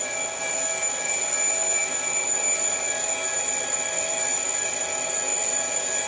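HO-scale model of a Milwaukee Road SDL39 diesel locomotive running on the layout: a steady engine drone with several held high tones and no change in pitch.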